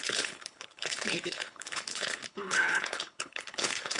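A crinkly plastic snack bag crackling and rustling in the hands as it is pulled and twisted in an attempt to tear it open.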